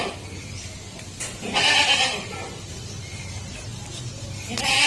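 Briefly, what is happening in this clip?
A goat bleating several times.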